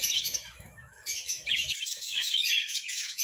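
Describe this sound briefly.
A flock of budgerigars chattering and chirping, many voices at once without a pause.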